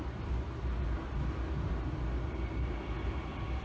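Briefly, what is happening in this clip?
Seoul Metro Line 3 subway car heard from inside: a steady low rumble of the train running on the track that slowly grows quieter.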